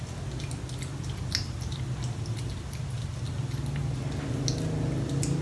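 A cat licking and eating from a small spoon: faint, scattered little wet clicks of its tongue and mouth over a low steady hum.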